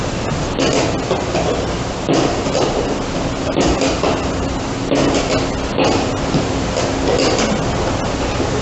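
Sharp clicks and knocks of blitz chess play: plastic pieces set down on a board and chess clock buttons pressed, coming irregularly about once every second or so.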